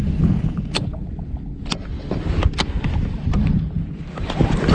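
Handling noise of a jacket sleeve and gloved hands right at a chest-mounted microphone: rustling, with sharp clicks about once a second.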